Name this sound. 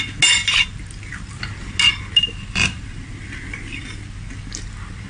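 spoon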